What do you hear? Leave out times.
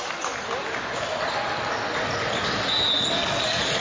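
Game sounds of a youth basketball game in a gym: a basketball bouncing on the hardwood court, with background voices of players and spectators echoing in the hall.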